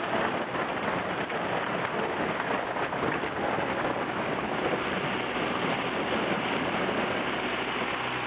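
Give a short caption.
Outboard motor driving a fourteen-foot boat, with a steady hiss of water rushing and spraying along the hull.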